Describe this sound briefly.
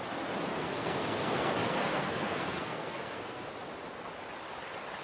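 Ocean surf.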